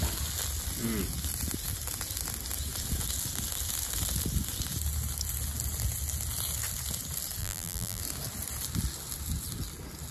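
Charcoal crackling under a grill rack while sausages and vegetables sizzle, with many small pops throughout and a low wind rumble on the microphone.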